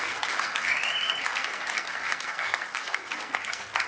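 Audience applauding, a dense steady clapping, with a brief high rising tone about a second in.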